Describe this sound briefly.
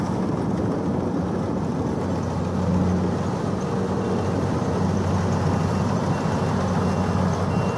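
Kubota DC-60 rice combine harvester's diesel engine running steadily under load while the machine cuts and threshes rice.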